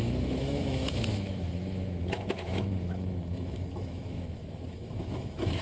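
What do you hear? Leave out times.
1964 VW bus engine pulling hard off-road, its pitch rising and falling again and again as it revs over the terrain.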